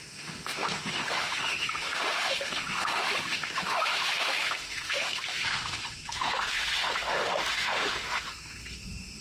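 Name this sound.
water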